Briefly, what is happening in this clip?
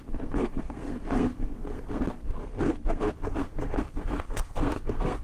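Crunching and chewing of a mouthful of powdery ice coated in matcha powder: a dense, continuous run of soft crackling crunches as it is bitten and chewed.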